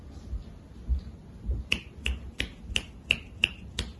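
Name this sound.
finger snap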